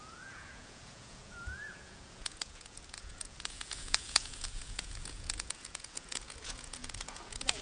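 Crackling and sizzling pops from a charcoal grill as a large marinated barramundi is laid on the wire grate over hot embers; the pops start about two and a half seconds in and grow dense. A bird chirps a few times at the start, over a low rumble of wind.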